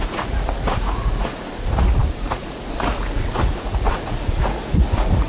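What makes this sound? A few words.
footsteps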